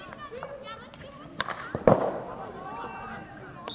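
Field hockey players calling to each other across the pitch, with a sharp crack about one and a half seconds in and a louder thump half a second later.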